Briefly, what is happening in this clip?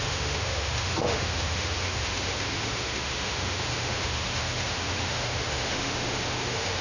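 Steady rain falling.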